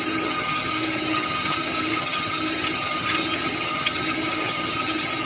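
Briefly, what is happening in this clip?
Electric paper shredder running, shredding paper, with a steady motor whine.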